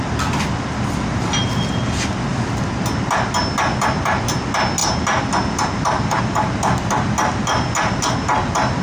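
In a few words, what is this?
hammer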